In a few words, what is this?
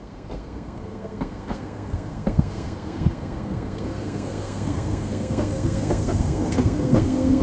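electric train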